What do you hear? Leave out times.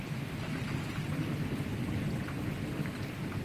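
Rain falling steadily.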